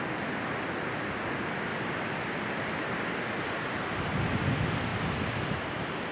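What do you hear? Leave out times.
Steady rushing noise of wind and surf on the beach.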